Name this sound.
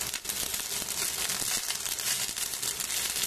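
frying vegetables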